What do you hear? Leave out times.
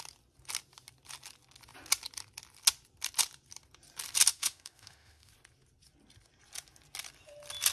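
Stickerless 3x3 speed cube turned fast by hand: quick, irregular clacks and scrapes of the plastic layers, coming in bursts with short pauses.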